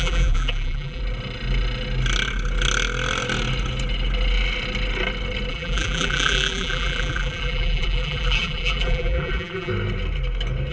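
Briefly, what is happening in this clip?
Trailmaster 150 go-kart's single-cylinder four-stroke engine running at changing throttle, heard on board the kart, with knocks and rattles as it drives over bumpy dirt.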